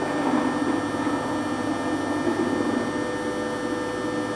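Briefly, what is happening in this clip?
A steady hum made of several fixed tones over a light background hiss.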